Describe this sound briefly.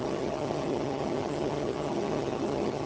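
de Havilland Canada Dash 8-100's turboprop engines and propellers running steadily at taxi power, heard from inside the cabin as a loud, even drone with a steady low hum.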